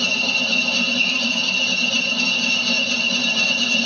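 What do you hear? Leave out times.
British Rail Class 40 diesel locomotive idling, its English Electric engine giving a low steady beat under the high, unbroken turbocharger whistle that earned the class its nickname "Whistler".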